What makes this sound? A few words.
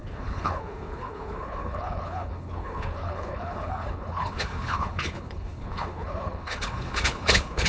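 aircraft engine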